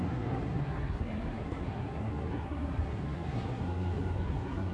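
Steady road noise heard from a moving bicycle on a busy road: a continuous rush of wind and passing traffic, with a low engine hum underneath.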